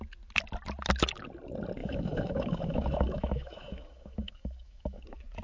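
Water splashing against an action camera held at the surface, then muffled bubbling and gurgling as the camera goes under water. Scattered clicks and low thumps of water against the housing near the end.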